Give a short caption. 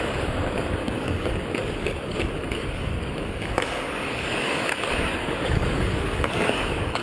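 Ice hockey play heard close up from a player's GoPro: a steady scraping rush of skate blades on ice, broken by several sharp, irregular clacks of sticks and puck.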